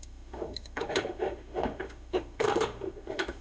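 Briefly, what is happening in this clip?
Metal tow hook and wrench clicking and clinking in irregular bunches as the hook is turned into position and tightened on its bumper mount.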